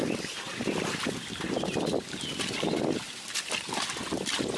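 Water splashing and sloshing as legs wade through shallow, muddy pond water, followed near the end by short wet slaps and squelches of hands working mud at the bank.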